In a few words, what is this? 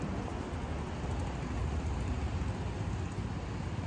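traffic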